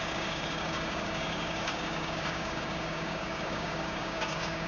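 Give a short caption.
Construction machinery engines running steadily.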